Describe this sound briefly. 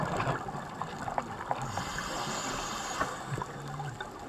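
A scuba diver breathing through a regulator underwater.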